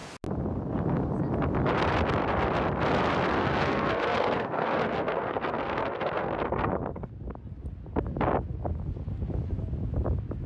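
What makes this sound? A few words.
wind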